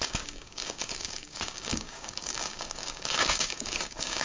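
Thin clear plastic packaging sleeve crinkling and rustling as hands work it off a rolled canvas, with a louder burst of crackling about three and a half seconds in.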